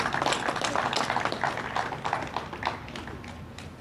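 A small group applauding outdoors: scattered hand claps that thin out and die away over the last second or so.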